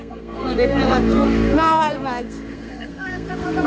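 An engine running close by, a steady low hum that swells about a second in and fades after two seconds, with people talking over it.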